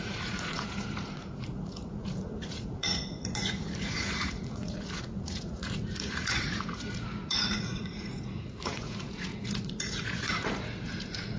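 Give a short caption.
Metal utensil stirring egg salad in a ceramic bowl: soft scrapes and irregular faint clinks of metal against the bowl.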